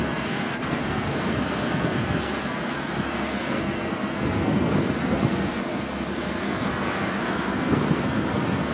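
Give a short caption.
Diesel locomotive hauling a freight train past on the main line, its engine running steadily and the wagons rumbling over the rails.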